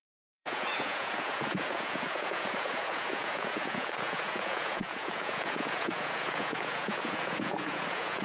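Rain falling: a steady hiss with many single drops tapping close by. The sound cuts out completely for about half a second near the start.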